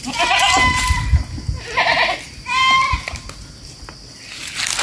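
Goat bleating three times in quick succession, the first call the longest. Near the end come a few brief scuffing noises.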